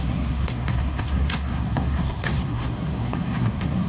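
A deck of oracle cards being shuffled by hand, the cards flicking against each other in irregular soft clicks, several a second.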